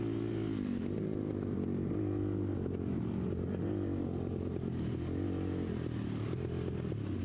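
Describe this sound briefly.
Sport quad's single-cylinder four-stroke engine being ridden hard, its pitch rising and falling over and over with throttle and gear changes.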